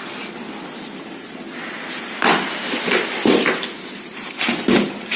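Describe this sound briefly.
A pair of knit running shoes handled among their packing: scattered light knocks and taps.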